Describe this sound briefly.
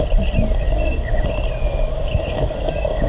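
Outdoor marsh ambience.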